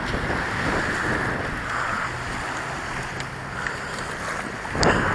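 Wind rushing over the microphone, with small waves washing at the shoreline; a single sharp click about five seconds in.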